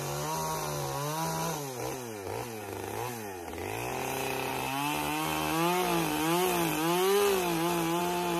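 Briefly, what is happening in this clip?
Two-stroke gas chainsaw running at high revs and cutting into a wooden log. Its engine pitch dips and recovers repeatedly as the chain bogs in the wood.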